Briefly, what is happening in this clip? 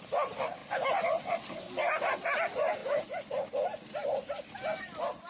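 A dog barking.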